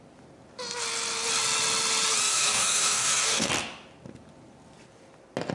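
Cordless driver running a screw into an OSB wall panel: a steady motor whine for about three seconds that grows louder partway through, ending in a sharp knock as it stops. A light knock follows near the end.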